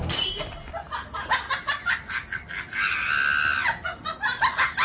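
A quick falling swoosh, then a high-pitched voice laughing in rapid bursts, about four a second. About three seconds in comes one held, scream-like cry lasting about a second, then more laughing bursts.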